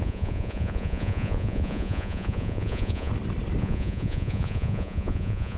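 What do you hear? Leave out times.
Mountain bike riding over a trail, heard as steady wind rumble on the action camera's microphone with scattered clicks and rattles from the bike.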